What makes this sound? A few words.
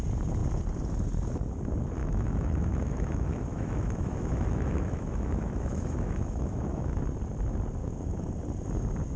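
motorcycle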